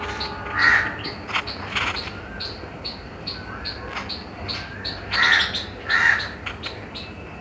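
A crow cawing a few times, single short caws, with the loudest pair about two-thirds of the way through. Behind it, a squirrel's high chipping call repeats steadily, about two and a half chips a second.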